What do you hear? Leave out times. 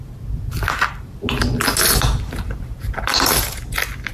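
Close-up handling noises of glue-filled rubber balloons being squeezed and turned over a plastic bowl.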